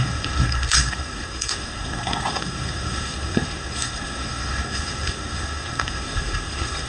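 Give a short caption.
A few small, sharp plastic clicks and taps from the casing of a Panasonic Dentacare EW1211 water flosser being snapped back together and handled.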